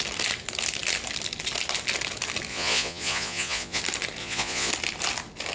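Crinkling of a plastic Pocky snack wrapper as it is handled and opened: a dense run of small crackles that thins out and stops near the end.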